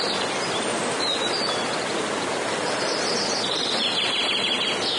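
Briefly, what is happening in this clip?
Mountain stream rushing steadily over rocks in a small cascade.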